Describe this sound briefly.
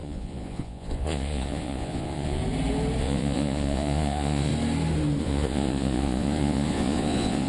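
1989 BMW 325i's M20B25 inline-six, with a Spec E30 exhaust and aftermarket muffler, heard from inside the gutted cabin accelerating hard onto the track. The revs climb in long pulls, broken by gear changes a few times.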